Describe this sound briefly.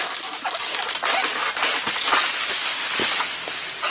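Oil palm fronds and dry leaf litter rustling and crackling in dense bursts.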